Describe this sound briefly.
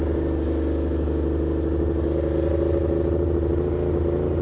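Suzuki SV650's V-twin engine through an SP Engineering Stubby GP exhaust with the baffle removed, recorded on the bike.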